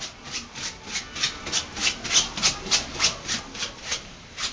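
A Peterbald cat scratching with its front paw: quick repeated raking strokes, about three a second.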